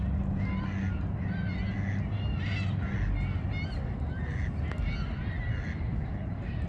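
A chorus of birds calling: many short calls, several a second, from a number of birds at once, over a low steady rumble.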